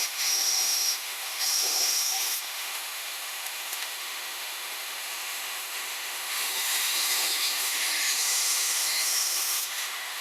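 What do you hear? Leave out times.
Drill press running as a large bit bores can-sized holes through a wooden board.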